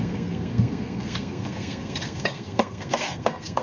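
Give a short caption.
Masonry work on a concrete hollow-block wall.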